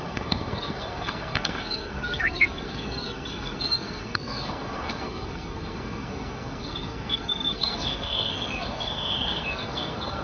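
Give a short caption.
Several small songbirds singing together in trees: clear whistled phrases, each opening on a held note and breaking into quick, higher notes, with chirps scattered between, over a steady background hiss.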